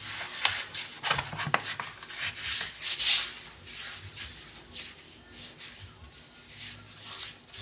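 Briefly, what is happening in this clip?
Rustling and rubbing as a self-adhesive vinyl sheet is handled, pressed and smoothed onto a countertop by hand, with scattered light knocks.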